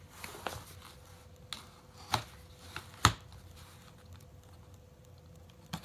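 Knife blade cutting the packing tape along a cardboard box's seam: quiet scraping broken by a few sharp taps and knocks of the blade and hands on the cardboard, the loudest a little over three seconds in.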